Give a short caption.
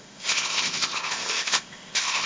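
Aluminium foil crinkling as it is folded and pressed tightly around the rim of a pudding ramekin to cap it, in crackly bursts with a few brief pauses.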